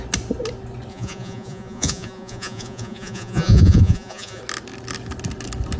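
Small clicks and taps of plastic toy parts and a wire paper clip being handled while the clip is fitted into an i-Dog pup's plastic head mechanism, with one louder low thump about three and a half seconds in.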